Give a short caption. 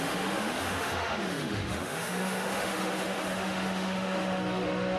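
Loud drag-racing car engine running.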